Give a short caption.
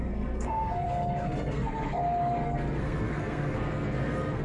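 Hong Kong MTR M-Train heard from inside the carriage as it runs, a loud steady rumble from the train and the track.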